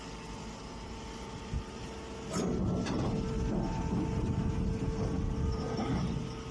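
Straw baler machine running with a steady motor hum. About two and a half seconds in, a louder rattling rumble starts and lasts a few seconds, then eases back to the hum.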